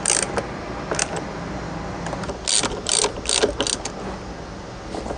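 Ratchet wrench clicking as it re-tightens the side screws that hold the steering-wheel airbag in place: a couple of single clicks at first, then a quicker run of clicks from about three seconds in.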